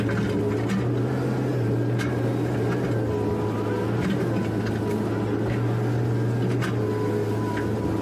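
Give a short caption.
Komatsu PC130F excavator's diesel engine running steadily under digging load, heard from inside the cab, with a few sharp knocks from the working machine.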